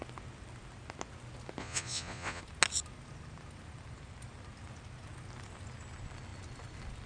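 Light rain falling on a garden, an even patter with scattered dripping ticks. A few louder sharp taps come about one and a half and two and a half seconds in, over a steady low hum.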